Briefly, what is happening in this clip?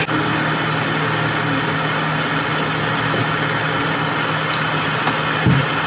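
A machine running with a steady hum, with a few sharp knocks.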